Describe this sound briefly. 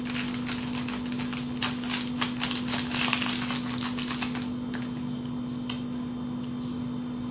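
Plastic mesh sieve being tapped and shaken by hand to sift flour with baking powder into a bowl.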